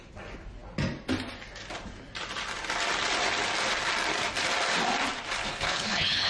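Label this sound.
paper wrapper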